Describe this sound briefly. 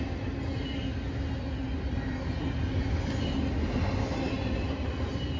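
Double-stack container freight train passing close by: a steady loud rumble of the cars rolling on the rails.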